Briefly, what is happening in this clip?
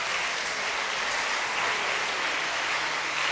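Concert hall audience applauding.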